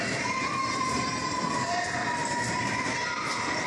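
Inflatable electric bumper cars running on an indoor rink: a steady, loud mechanical noise with a high whine that drifts slowly in pitch as the cars move.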